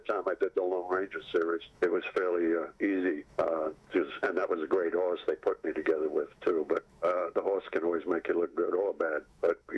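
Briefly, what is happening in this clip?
Only speech: a man talking without pause over a telephone line, his voice thin and cut off in the high end.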